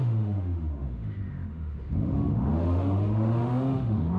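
Mitsubishi Cedia drift car's engine revving up and down while it spins donuts on dirt. The pitch falls and drops away for about a second, then climbs again about two seconds in and swings up and down in surges.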